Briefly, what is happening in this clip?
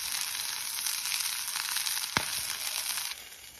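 Steady sizzling from a pan on a Trangia methanol stove, cooking breakfast.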